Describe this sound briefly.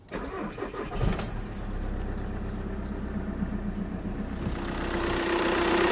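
A few clicks and knocks.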